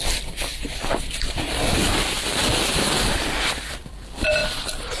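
Close-miked eating sounds: crisp fried dumplings being handled and crunched.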